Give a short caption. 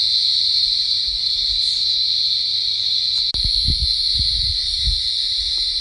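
A dense chorus of calling insects: a steady, high-pitched drone that holds without a break.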